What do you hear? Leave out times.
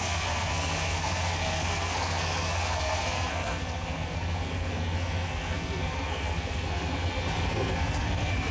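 Passenger train running at speed, heard inside the carriage: a steady low rumble with a broad hiss of wheels on rails.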